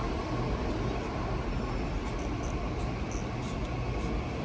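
Steady rumbling railway-station ambience, with a few faint, short high-pitched squeaks or clicks about halfway through.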